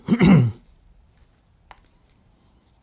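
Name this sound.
throat clearing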